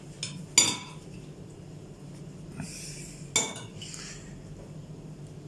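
Metal spoon clinking and scraping against a ceramic plate as cooked liver is scooped into a bread roll: two sharp, ringing clinks, about half a second in and near three and a half seconds in, with a few fainter taps between.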